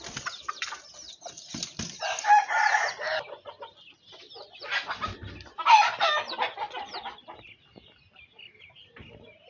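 Hens clucking and calling, with two louder drawn-out calls about two and a half seconds in and again about five and a half seconds in, and softer clucks towards the end.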